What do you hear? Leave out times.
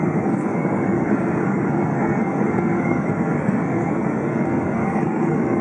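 Steady cabin noise inside a Boeing 777-300ER on its approach to land: the drone of its GE90 engines mixed with air rushing past the fuselage, even and unchanging.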